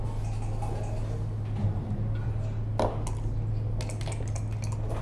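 Backgammon checkers clicking against one another and the board as a player picks them up and sets them down. A single knock comes about three seconds in, then a quick run of clicks near the end. A steady low hum runs underneath.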